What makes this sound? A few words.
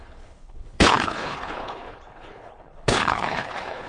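shotgun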